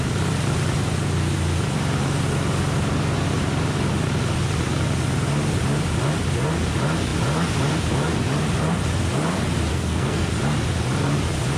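Stand-up jet ski engine running hard at speed, with water spray and wind rushing over it. The engine note is steady at first, then wavers rapidly from about halfway through as the hull skips over rough rapids water.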